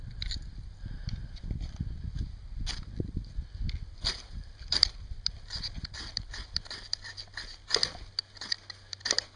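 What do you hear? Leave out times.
Knife blade scraping repeatedly along a magnesium fire-starter bar to shave off magnesium for lighting a fire.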